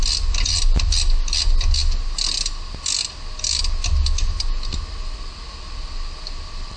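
Hand ratchet wrench being swung back and forth on a bolt at the steering knuckle. It makes a quick run of clicks on each back-stroke, about two or three runs a second. The clicking thins to a few single clicks about three and a half to four and a half seconds in and then stops.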